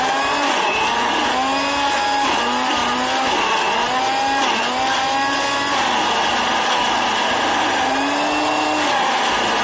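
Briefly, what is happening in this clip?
Countertop blender motor running at full speed, blending a red fruit smoothie.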